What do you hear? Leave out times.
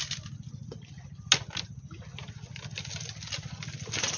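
Rustling, crinkling noise in two stretches.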